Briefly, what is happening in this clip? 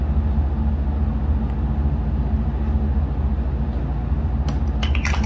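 A steady low hum throughout.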